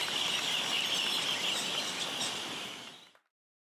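A flock of parakeets calling together at a dusk roost: a dense chorus of many short, shrill, overlapping calls. It fades out a little over three seconds in.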